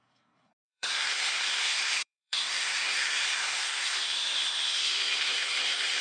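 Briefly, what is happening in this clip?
Handheld angle grinder with a thin abrasive cut-off disc cutting through a rusty flat steel bar: a loud, steady high grinding hiss.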